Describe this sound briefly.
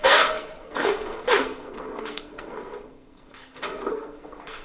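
A man grunting and straining in short, quick vocal efforts while jumping for and hauling down a pull-down projector screen by its cord.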